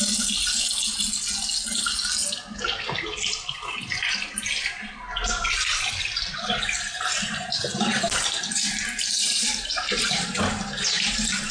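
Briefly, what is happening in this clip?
Bathroom sink faucet turned on, its water running into the basin while a makeup sponge is rinsed and rubbed under the stream.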